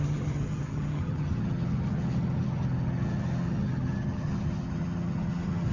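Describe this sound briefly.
Firecracker strings set off inside a metal frying pan and a cooking pot.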